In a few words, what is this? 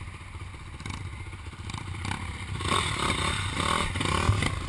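motorcycle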